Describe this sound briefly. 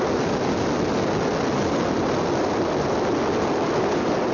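Kawasaki KLR650 single-cylinder motorcycle riding on a dirt road, its engine running under a steady rush of wind over the bike-mounted camera's microphone.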